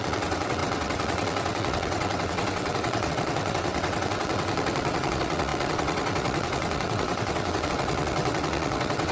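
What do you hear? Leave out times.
CNY E900 portable computerised embroidery machine stitching steadily, a rapid, even run of needle strokes as the hoop carries the fabric. This is a test stitch-out after its mainboard was replaced.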